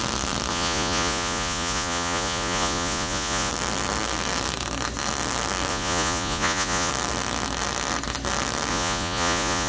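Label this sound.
MIG welder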